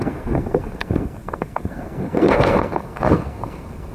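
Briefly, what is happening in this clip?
Handling noise in a small boat: scattered light clicks and knocks.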